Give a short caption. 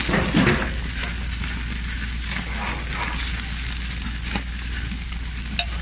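Pork chops sizzling on barbecue grill grates over flaring flames, a steady frying hiss. Sharp clicks of metal tongs against the grates and glass baking dish come now and then as the chops are lifted off.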